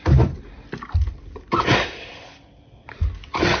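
A clothes iron being picked up and set down on a padded ironing blanket, with fabric being handled: about four soft, short thumps and rustles.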